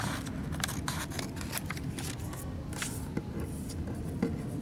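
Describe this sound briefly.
Scissors cutting through a sheet of paper, a run of short crisp snips with the paper rustling between cuts.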